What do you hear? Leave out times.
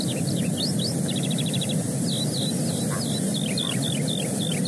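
A small songbird singing: repeated short, high, falling notes and quick trills, over a steady low outdoor background rumble.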